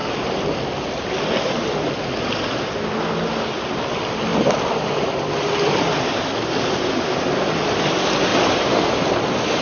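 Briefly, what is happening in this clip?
Rushing water from a motor yacht's bow spray and wake, with wind buffeting the microphone and a low steady engine hum underneath.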